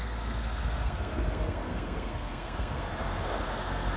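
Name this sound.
vehicle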